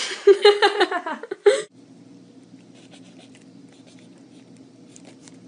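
A mechanical pencil scratching on paper as someone writes, faint over a low steady hum. It follows a loud, choppy burst of voice about two seconds long at the start.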